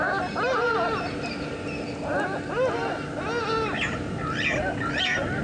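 Birds calling: a run of short, repeated calls that each rise and fall in pitch, with thin high chirps between them.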